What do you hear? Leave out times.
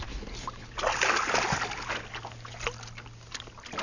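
Knocks, clicks and rustling from handling on the deck of a small aluminium fishing boat.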